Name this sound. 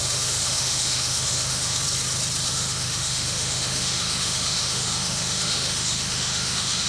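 locomotive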